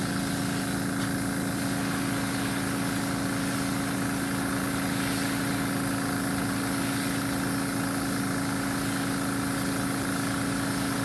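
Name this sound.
air compressor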